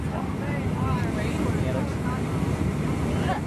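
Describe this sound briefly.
Steady low rumble of an airliner cabin: the jet engines and rushing air heard from inside, with faint voices talking over it.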